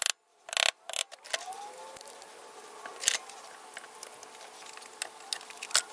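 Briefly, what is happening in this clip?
Plastic one-handed trigger bar clamps being ratcheted tight onto glued wooden handle scales.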